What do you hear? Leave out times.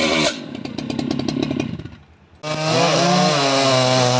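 STIHL MS 881, a big 121.6 cc two-stroke chainsaw, cutting through a teak log at full throttle.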